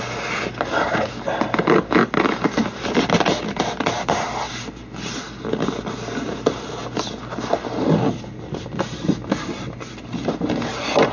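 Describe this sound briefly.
Posterboard being handled by hand: palms rubbing and pressing along the board and sweeping across it.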